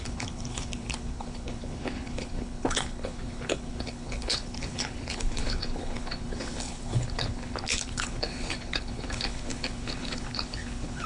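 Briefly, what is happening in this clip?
A person biting into and chewing a cheeseburger, making a steady run of small, wet mouth clicks.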